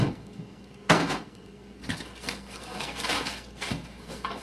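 A plastic spray bottle set down on a table with a knock, then a louder knock about a second in, followed by rustling and crinkling of cardboard and paper packing as hands dig through a shipping box.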